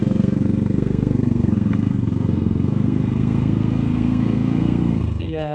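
Suzuki Thunder motorcycle engine running at low revs while riding slowly over a rough, rocky dirt track, with an even, rapid exhaust pulse. The pitch sags a little midway and picks up again.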